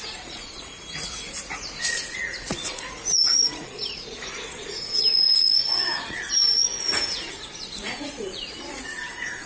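Birds chirping, with a few thin high whistles, the loudest about three and a half and five and a half seconds in. Beneath them come the faint scuffles and brief whines of two dogs play-fighting, with a sharp click about two and a half seconds in.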